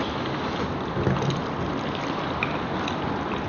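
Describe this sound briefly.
A person eating spit-roasted chicken by hand, chewing and pulling the meat apart, with soft squishes and scattered small clicks.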